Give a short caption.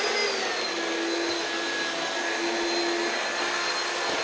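Oreck XL2 upright vacuum cleaner running steadily on hard floors.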